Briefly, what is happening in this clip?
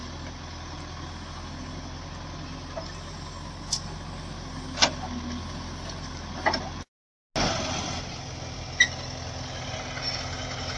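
Diesel engines of a backhoe loader and tractors running steadily, with a few sharp knocks.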